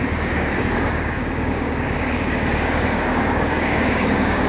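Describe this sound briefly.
BMW R1200RT's boxer-twin engine running under throttle.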